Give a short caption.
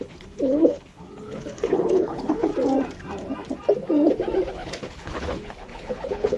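Domestic pigeon cooing: about five phrases of low coos with short gaps between. The source is most likely the male karabaş (black-headed) pigeon, courting the female just put in with him.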